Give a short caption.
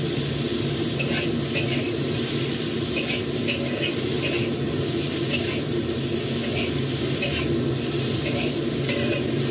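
Sliced bitter melon sizzling in hot oil in a wok while being stir-fried until wilted.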